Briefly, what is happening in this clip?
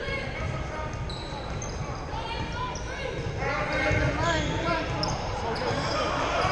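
Basketball game sounds in a large echoing gym: a ball bouncing on the hardwood floor, sneakers squeaking in short high chirps many times, and players and spectators calling out.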